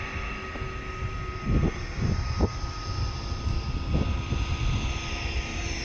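Hydrogen fuel-cell double-decker bus, a diesel ADL Enviro400 converted to electric drive, approaching with a steady whine over rough low wind rumble on the microphone. A few soft thumps come about one and a half, two and a half and four seconds in.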